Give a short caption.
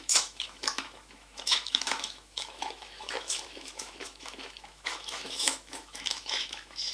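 Close-up eating sounds of chicken feet in spicy sauce being chewed and sucked: irregular wet smacks and sharp clicks.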